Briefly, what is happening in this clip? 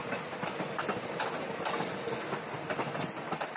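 Indian Railways passenger coach running, heard from its open doorway: a steady rumble with sharp, irregular clicks as the wheels cross rail joints.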